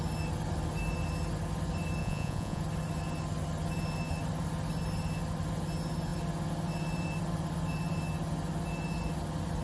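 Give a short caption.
XCMG QY25K5A truck crane's diesel engine running steadily.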